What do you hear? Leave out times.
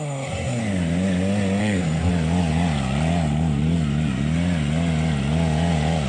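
Suzuki GSX-R600 inline-four engine revving up and down over and over as the throttle is worked to hold wheelies.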